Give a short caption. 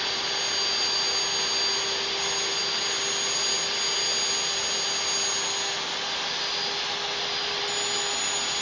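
Portable table saw running steadily with a constant motor whine over a hiss while it rips strips off a wood sheet.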